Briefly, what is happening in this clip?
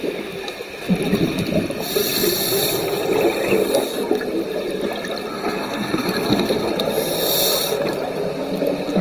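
Scuba diver breathing through a regulator underwater.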